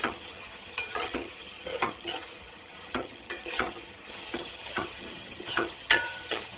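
A spatula stirring chicken liver masala in a non-stick kadai, with faint scraping and tapping against the pan about twice a second over a light sizzle. Two of the strikes ring briefly, one about a second in and one near the end.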